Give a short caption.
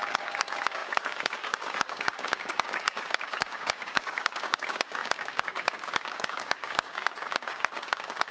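An audience applauding, many hands clapping densely and steadily.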